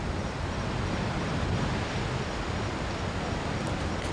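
Steady rushing of a creek flowing past the camp, with one sharp snap about four seconds in.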